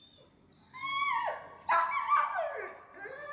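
Police service dog whining and yelping in high cries that fall in pitch: one long cry about half a second in, then a louder run of cries from just after two seconds.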